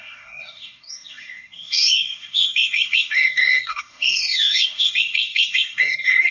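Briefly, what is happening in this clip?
Oriental magpie-robin singing.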